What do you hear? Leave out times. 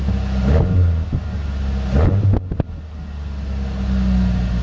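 Ford Ranger's 2.3-litre four-cylinder engine running through a new Dynomax cat-back exhaust with a low, deep tone.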